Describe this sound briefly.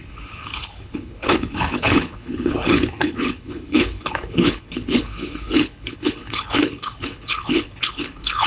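Biting and chewing of ice chunks coated in matcha and milk powder.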